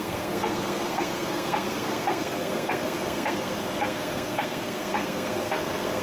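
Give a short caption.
RIECAT DTF inkjet printer printing.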